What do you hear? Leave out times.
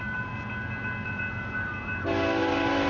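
Canadian Pacific freight locomotive's air horn.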